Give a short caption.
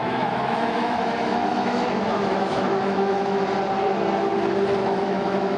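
Caterham Seven race cars' 2.0-litre four-cylinder engines running on track, several engine notes overlapping with slowly shifting pitch, steady and loud throughout.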